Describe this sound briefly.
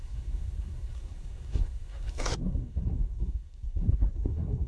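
Wind buffeting an action camera's microphone, heard as a steady low rumble.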